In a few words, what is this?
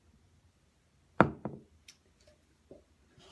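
golf putter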